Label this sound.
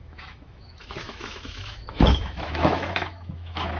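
cardboard box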